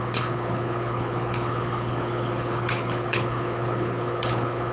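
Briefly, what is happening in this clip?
About seven faint, scattered clicks and taps as a metal wheel cutter and fingers work sugar paste on a worktop, over a steady faint hum.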